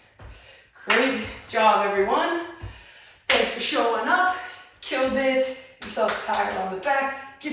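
A man speaking in short phrases with brief pauses between them.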